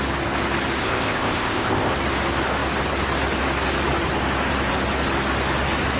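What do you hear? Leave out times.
Cessna 172's piston engine and propeller droning steadily under a loud rush of airflow.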